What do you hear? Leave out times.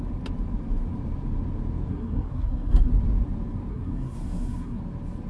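Mini Clubman driving in town, heard from inside the cabin: low engine and road rumble whose engine note rises and falls as the car speeds up and slows.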